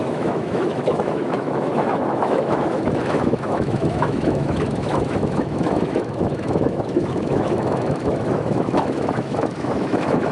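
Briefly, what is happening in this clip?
Wind buffeting the microphone over choppy river water, a steady rushing noise with constant small splashes and gusts.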